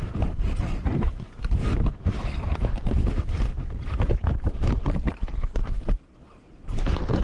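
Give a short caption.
Dry branches and twigs rustling, crackling and scraping close to the microphone as someone pushes and grabs through dense brush, over a heavy rumble of handling and wind noise.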